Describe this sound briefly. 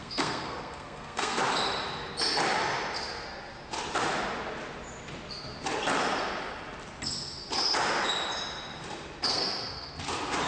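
Squash rally.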